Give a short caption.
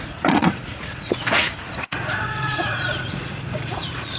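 Chickens clucking and giving short high peeping calls.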